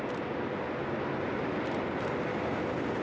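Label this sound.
freight train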